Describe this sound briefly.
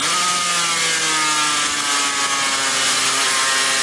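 Sport motorcycle engine at speed on track, heard from on board: it revs up and down through the gears, with sudden pitch jumps at each shift and falling pitch into the corners, over a steady rush of wind.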